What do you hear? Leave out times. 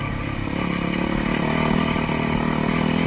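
Dirt bike engine revving as it is ridden along a trail.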